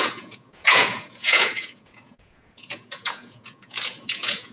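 Fresh kale leaves torn off their stems by hand: a series of short ripping sounds, three louder ones in the first two seconds, then a quicker run of fainter ones.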